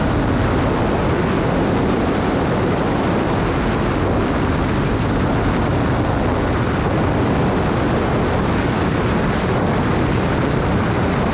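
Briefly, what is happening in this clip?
Flexwing weight-shift microlight's engine and propeller running steadily, mixed with wind buffeting the microphone.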